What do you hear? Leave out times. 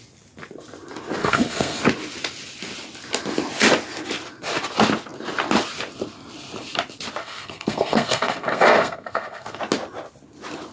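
Clear plastic protective film being slowly peeled back off the sticky adhesive of a diamond painting canvas, with irregular crackling and crinkling and sharp little clicks as the film lifts and is handled.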